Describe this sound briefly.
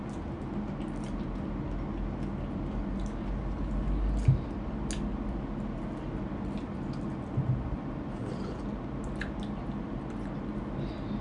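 Close-up wet chewing and mouth sounds of someone eating.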